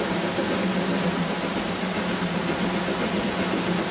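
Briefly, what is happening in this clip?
Narrow-gauge steam locomotive hauling a freight train, its exhaust beats and running gear growing louder as it approaches.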